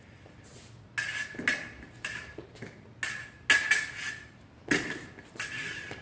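Fencing blades clashing in a drill: a string of sharp metallic clinks at uneven spacing, starting about a second in, some with a brief ring.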